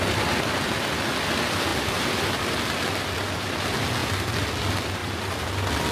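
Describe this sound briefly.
A very large firecracker barrage going off, the bangs so rapid and dense that they merge into one steady crackling rush of noise.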